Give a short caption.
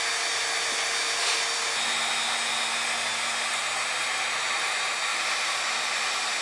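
A 1500-watt heat gun running steadily.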